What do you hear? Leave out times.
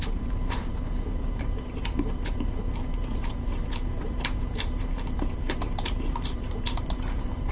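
Close-miked chewing of a chicken and egg burrito.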